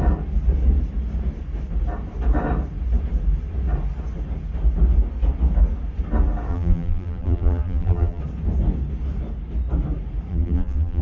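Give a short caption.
Chiemsee-Bahn steam tramway train running, heard from inside a passenger car: a steady low rumble with irregular clicks and knocks from the wheels on the rails.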